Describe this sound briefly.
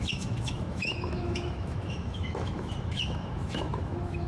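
Tennis ball struck by rackets and bouncing on a hard court during a point: a string of sharp pops, about six of them, irregularly spaced.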